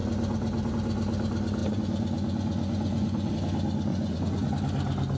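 1965 GMC 2500 pickup's engine idling steadily, freshly started and still cold, its water temperature under 100 degrees as it warms up.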